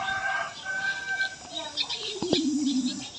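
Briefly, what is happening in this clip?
Outdoor birdsong: small birds chirping repeatedly.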